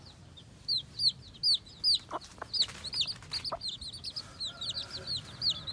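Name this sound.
chicks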